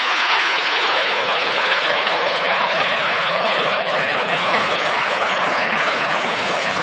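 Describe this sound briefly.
Snowbirds CT-114 Tutor jets flying a formation pass with a fighter jet in their midst.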